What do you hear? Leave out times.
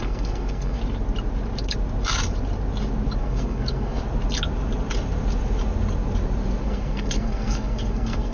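Close-up mouth sounds of chewing and biting a plant-based cheeseburger and crispy tater tots, with many short crunches and wet clicks scattered through, over a steady low hum.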